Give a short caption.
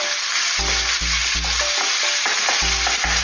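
Pork ribs frying in hot oil in a pan: a steady sizzle throughout.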